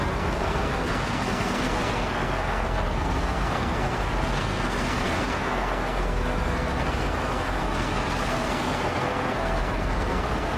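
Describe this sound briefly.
Dense, distorted industrial noise drone from a Bastl MicroGranny sampler and Make Noise Strega played live through a Boomerang looper and effects pedals.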